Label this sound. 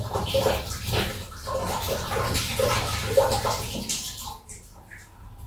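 running water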